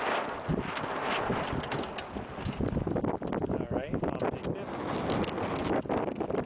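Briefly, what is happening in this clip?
Wind buffeting the camera's microphone on a sailboat under sail, a rough noise that rises and falls in gusts.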